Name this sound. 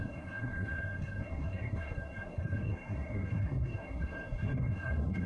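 crossing bell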